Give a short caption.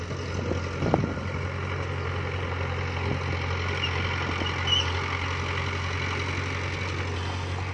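Diesel engine of a heavy earthmoving machine running steadily, with a few sharp metallic clanks.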